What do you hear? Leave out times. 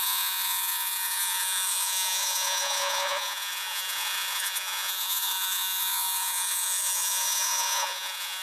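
A 5/8 bowl gouge taking rough hollowing cuts inside a wooden bowl spinning on a wood lathe.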